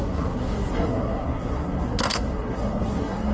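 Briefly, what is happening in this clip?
Handling noise of a body-worn action camera as the climber moves: clothing and gloves rubbing.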